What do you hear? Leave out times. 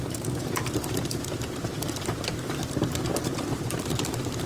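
Fingers typing steadily on a laptop keyboard: a quick, irregular run of soft key clicks, over a steady low background hum.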